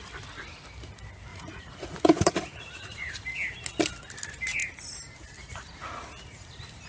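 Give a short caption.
Cavalier King Charles Spaniel puppies at play, giving short, faint high whimpers and squeaks now and then.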